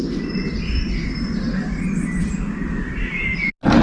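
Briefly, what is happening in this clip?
Woodland birds chirping and whistling over a faint low background rumble.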